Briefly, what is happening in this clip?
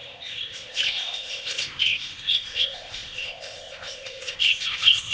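Budgerigars chattering and warbling without a break.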